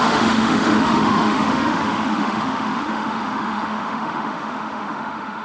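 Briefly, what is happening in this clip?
A Mercedes-Benz SL 500 (R129) with a 5.0-litre V8 drives past.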